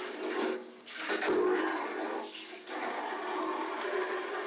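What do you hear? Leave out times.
Clothes being washed by hand in a bucket of soapy water: irregular sloshing, squeezing and splashing.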